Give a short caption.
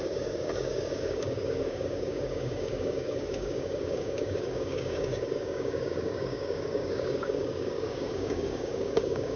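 Gas camp stove burners running steadily under a pot of boiling water, with light clinks of metal utensils against the pans. Late on come two sharp metal knocks, the loudest sounds here, as of a strainer spoon tapped on a pot.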